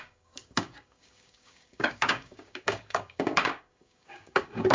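One-handed trigger-release bar clamps being released and set down on a wooden workbench, with the rocker being worked free of its plywood form. The sound is a series of plastic clicks, clacks and wooden knocks in several bunches, the loudest near the end.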